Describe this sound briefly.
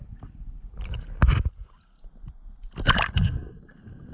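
Water gurgling and sloshing around a diver's GoPro action camera, irregular.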